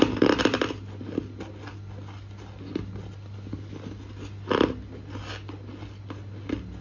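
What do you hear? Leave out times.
Close-up biting and chewing of freezer frost.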